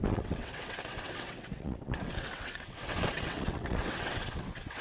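Wind buffeting the microphone of a skier moving downhill, a gusty low rumble, with the hiss of skis sliding through powder snow that grows stronger about two seconds in.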